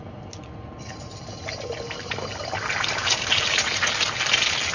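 An egg frying in hot oil in a wok, sizzling with crackling spatters that grow louder from about a second in.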